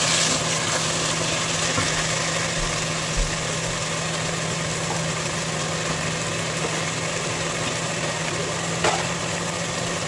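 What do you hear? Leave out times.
Pot of sorrel leaves cooking in oil and water on the stove, bubbling and sizzling, over a steady low hum.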